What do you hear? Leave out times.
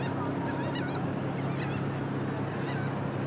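A large flock of birds calling in a dense, continuous chatter, with sharper single calls and chirps standing out now and then.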